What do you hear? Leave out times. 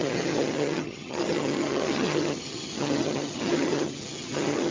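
Tunnel car wash cloth brushes and water spray hitting the car's body, heard from inside the cabin: a steady wash of noise.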